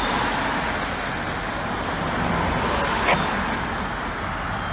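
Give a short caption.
Road traffic at a railroad grade crossing: a car's tyre and engine noise swells and fades as it drives past and across the tracks.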